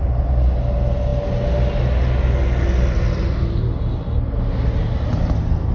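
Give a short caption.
Road traffic going by: a steady low rumble.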